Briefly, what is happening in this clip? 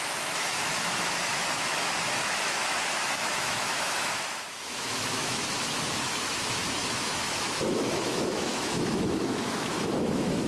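Torrential thunderstorm downpour: heavy rain pouring down in a loud, steady hiss.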